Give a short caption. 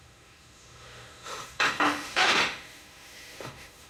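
Steel hydraulic line set down on a steel welding table.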